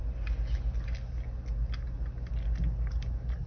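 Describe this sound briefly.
A cat crunching dry kibble, a steady run of small crisp crunches as it chews.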